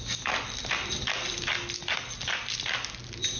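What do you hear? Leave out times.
Salt and pepper being dispensed from a glass spice jar over raw burger patties.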